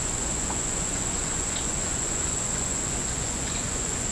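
Steady, high-pitched drone of insects, one shrill, unbroken tone.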